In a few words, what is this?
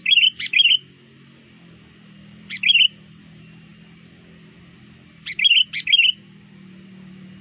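bulbul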